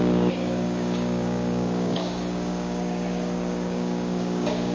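A steady low buzzing hum with many overtones. It changes abruptly about half a second in and again about two seconds in, with faint brief chirps above it.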